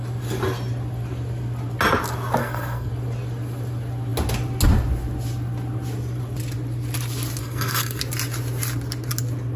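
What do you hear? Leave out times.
Kitchen clatter from bakeware and dishes being handled: a few scattered knocks and clanks.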